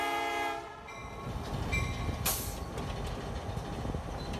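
Diesel locomotive's multi-chime horn blast ending just under a second in, with its bell ringing about once a second over the steady rumble of the engine and wheels on the rails. A short hiss comes about halfway through.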